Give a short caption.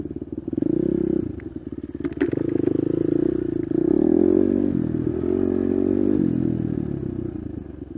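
Four-stroke single-cylinder enduro dirt bike engine revving up and down as it climbs a rocky trail, heard close to the bike, with scattered sharp clicks and clatter.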